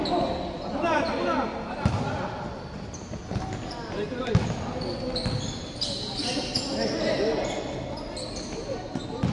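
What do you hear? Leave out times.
A basketball bouncing on a hard gym floor during live play, with scattered knocks and indistinct voices echoing in a large hall.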